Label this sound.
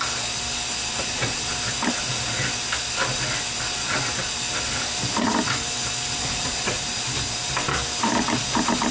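bolts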